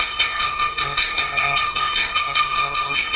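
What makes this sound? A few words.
sound effect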